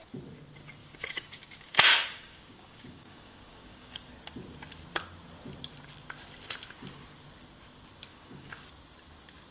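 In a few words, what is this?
hand tools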